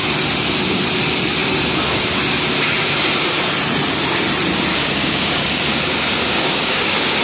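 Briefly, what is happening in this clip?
Karcher HD 9/20 200-bar high-pressure washer spraying: its water jet hisses steadily and loudly against plastic crates, with the machine running underneath.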